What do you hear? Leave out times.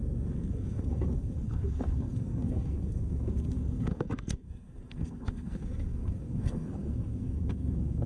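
Steady low wind rumble on a GoPro microphone aboard a small boat, with scattered light clicks and knocks from a spinning reel and from handling a small fish.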